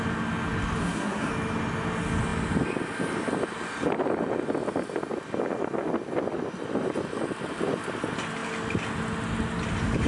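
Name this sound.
fire hose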